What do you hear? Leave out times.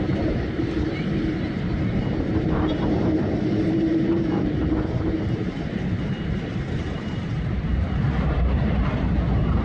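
Boeing 787 with Rolls-Royce Trent 1000 turbofans running at taxi power as the jet taxis close by.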